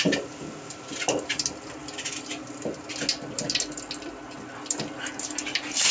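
Very hot cooking oil in an aluminium kadhai crackling and popping, with salt stirred into it. About five and a half seconds in, a piece of fish goes into the oil and a loud burst of sizzling starts.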